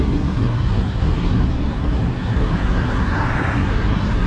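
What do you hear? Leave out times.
Car driving on a wet road: a steady low rumble of road and wind noise.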